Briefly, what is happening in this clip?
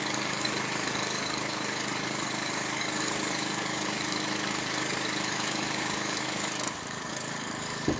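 Gas-engine pressure washer running steadily.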